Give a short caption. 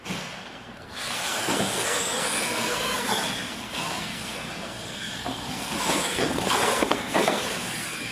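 Radio-controlled monster trucks racing on a concrete floor: electric motors whining with a high pitch that rises as they accelerate, plus tyre and drivetrain noise.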